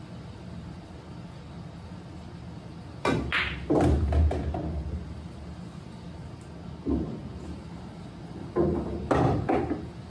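Pool shot: the cue tip strikes the cue ball a little over three seconds in, followed within a second by the sharp click of the cue ball hitting an object ball and the low thud of the ball dropping into a pocket. A single knock follows near seven seconds, then a quick cluster of sharp clicks near the end.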